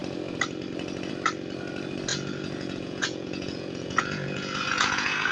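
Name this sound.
chainsaw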